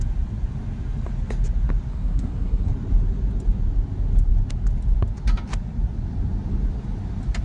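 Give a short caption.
A car driving on a wet road, heard from inside the cabin: a steady low engine and road rumble, with scattered light ticks and clicks.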